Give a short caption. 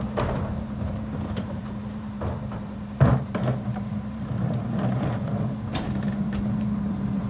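Rear-loader garbage truck's diesel engine held at a steady, raised speed while its hydraulics work.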